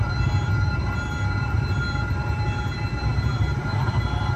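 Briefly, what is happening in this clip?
Railway level-crossing warning bell ringing over and over in an even, repeating pattern, over a steady low engine rumble.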